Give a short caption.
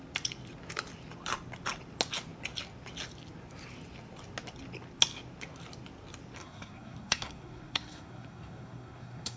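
Close-miked chewing and biting on a bone-in chicken wing: scattered, irregular wet mouth smacks and small crunches.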